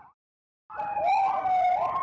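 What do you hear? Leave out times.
Police vehicle sirens sounding, several at once, in repeated rising wails and fast yelps.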